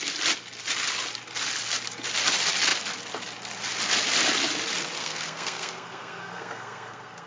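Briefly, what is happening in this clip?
Kraft packing paper and a plastic bag crinkling and rustling in dense, crackling handfuls as a chemical feeder is unpacked from a cardboard box.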